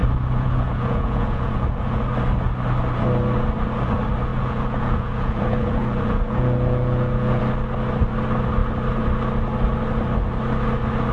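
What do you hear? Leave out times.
Subaru BRZ's 2.0-litre flat-four running through unequal-length headers and a Perrin 2.5-inch resonated exhaust while cruising at steady speed, heard at the rear bumper over road noise.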